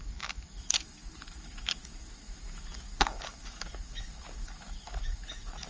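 Scattered sharp clicks and light knocks of a plastic lure tackle box being handled and snapped shut, over a low rumble.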